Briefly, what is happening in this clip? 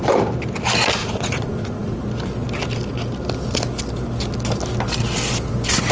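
Self-adhesive sandpaper being handled.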